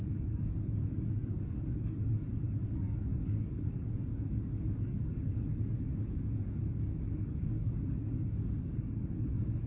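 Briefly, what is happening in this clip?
Steady low rumble of engine and airflow noise inside the cabin of an Airbus A330-300 descending on approach to land.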